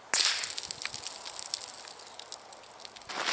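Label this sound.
rifle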